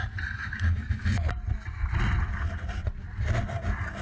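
Scraping and rustling from hooking a shot squirrel out of where it fell, over a heavy, continuous low rumble, with a few sharp clicks.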